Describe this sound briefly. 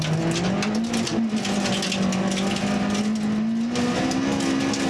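Toyota Corolla FX-GT rally car's engine at full effort, heard from inside the cockpit, its note rising through the revs and dropping sharply at each gear change and braking as the car slows for a corner and accelerates out again. Under it a hiss of tyres on the loose snowy gravel, with sharp clicks of gravel striking the car.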